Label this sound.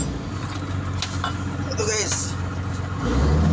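engine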